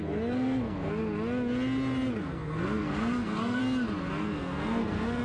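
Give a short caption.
2023 Ski-Doo Freeride 146 snowmobile's 850 two-stroke engine revving up and down over and over under load in deep powder.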